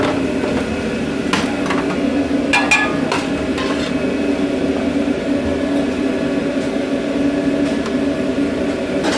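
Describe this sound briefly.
Metal cookware and utensils clattering in a food truck kitchen: irregular knocks and clicks over a steady mechanical hum.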